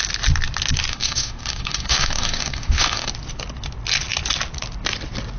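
A trading card pack's wrapper being crinkled and torn open by hand: a dense run of crackling with a few sharper rips, the loudest about one and a half seconds in.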